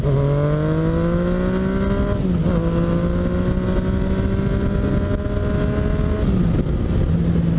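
Yamaha FZ-09's inline three-cylinder engine under way. Its note climbs and drops sharply twice in the first few seconds as it shifts up, then holds a steady cruise. Toward the end the note falls as the throttle is eased off, over a steady rush of wind and road noise.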